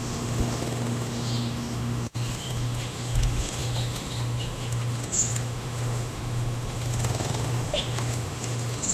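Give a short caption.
House sparrows chirping, many short high chirps throughout, with the splash and wing-flutter of birds bathing in a bird bath.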